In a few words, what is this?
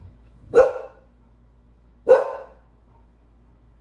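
dog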